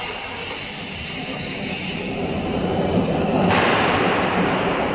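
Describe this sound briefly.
5-ton hydraulic decoiler running on test, its hydraulic pump and mandrel drive making a steady mechanical noise.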